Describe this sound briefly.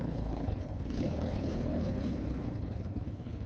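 Kuba TK03 motorcycle's single-cylinder engine, bored out from 50 cc to about 200 cc and fitted with a carburettor, running.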